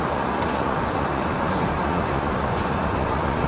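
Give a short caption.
Steady city street traffic noise, a continuous hum of passing road vehicles.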